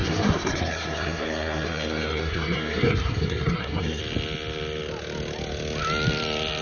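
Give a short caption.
A child's mini dirt bike motor runs at low speed with a steady whine.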